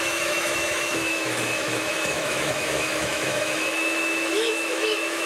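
Electric hand mixer running at a steady speed with a constant motor whine, its beaters creaming butter, sugar and egg in a glass bowl.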